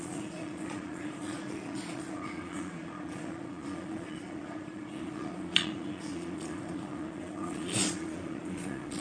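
A mandarin orange being peeled by hand: faint crackling of the rind pulling away, with one sharp snap about five and a half seconds in and a louder tearing crackle about seven and a half seconds in, over a steady low hum.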